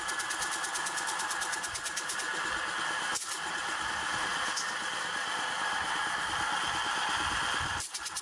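Old reciprocating compressor running steadily, belt-driven by a three-phase electric motor, with a rapid, even pumping beat from its piston. It is being run in to free up a piston that had been stuck.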